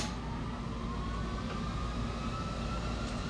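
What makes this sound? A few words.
welder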